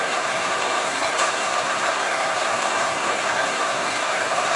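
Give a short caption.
Diesel engine of a 1980 Freightliner dump truck running steadily while the hydraulic hoist raises the dump bed.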